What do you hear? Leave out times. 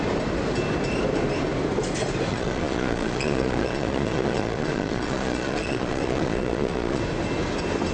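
Empty coal hopper cars rolling past at close range: a steady rumble and clatter of steel wheels on the rails, with a faint high squeal from the wheels now and then.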